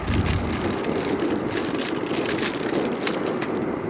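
Airbus A380's jet engines at low taxi power, a steady, even engine noise with no rises or falls, with faint scattered crackles over it.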